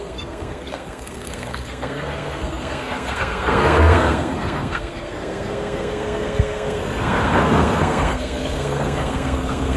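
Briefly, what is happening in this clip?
Suzuki Jimny's 1.5-litre four-cylinder petrol engine working up a rutted sandy climb, its revs rising and falling, with two brief surges of noise as the tyres scrabble for grip.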